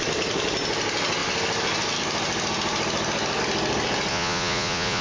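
Briggs & Stratton 205 cc Snow Series engine on a snowblower running steadily just after a cold pull-start, with the choke on.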